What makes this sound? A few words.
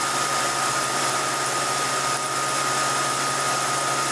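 CNC mill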